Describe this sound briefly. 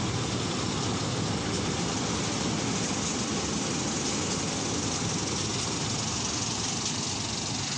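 New Holland 8070 combine harvester working a rice crop: its engine and threshing machinery give a loud, steady, dense running noise.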